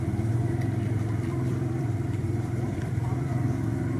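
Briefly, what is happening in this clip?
A steady low engine hum, like a motor idling nearby.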